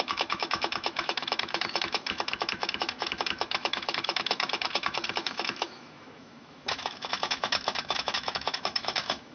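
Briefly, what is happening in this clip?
Backspace key of a Vortex Pok3r mechanical keyboard pressed rapidly over and over, a quick run of clacks from the switch and its Cherry stabilizer. The stabilizer has been lubed with Krytox, which makes it only a little quieter. The clacking comes in three bursts.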